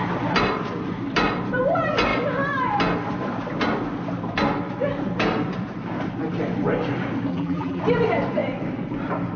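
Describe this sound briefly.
Water pouring steadily into a pool.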